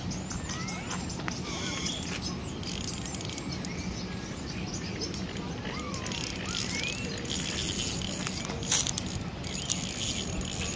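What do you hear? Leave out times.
Small birds chirping on and off over a steady low outdoor rumble, with a few faint clicks.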